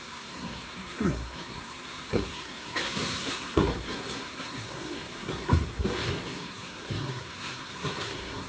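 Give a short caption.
A steady rush like water running from a kitchen tap, broken by scattered knocks and clatter as kitchen items and cabinet parts are handled.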